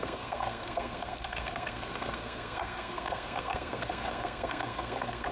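Scattered small clicks and taps of a sewing machine's presser foot and its fittings being handled while the foot is changed, with the sharpest click about two and a half seconds in.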